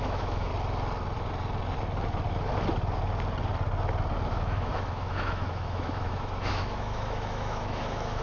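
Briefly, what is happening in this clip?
KTM 250 Adventure's single-cylinder engine running steadily as the bike is ridden off-road.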